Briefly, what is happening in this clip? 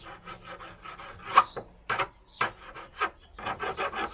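Rapid back-and-forth rasping strokes of hand filing on a panel edge, going on steadily with a few short breaks.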